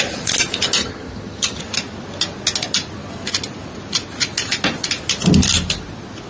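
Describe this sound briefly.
Utility knife cutting and scraping at the rubber sheath of a power cord to strip it, a string of short clicks and scrapes.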